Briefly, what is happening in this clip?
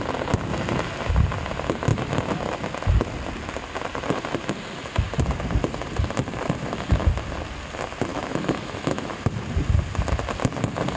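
Large aerial fireworks display: a dense, continuous barrage of bangs from shells launching and bursting, overlapping and running together with no break.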